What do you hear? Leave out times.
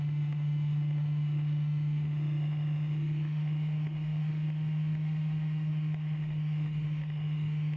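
Motorcycle engine cruising on the open road.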